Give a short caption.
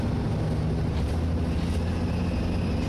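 Volvo B7LA articulated bus heard from inside while driving: a steady diesel engine and driveline rumble.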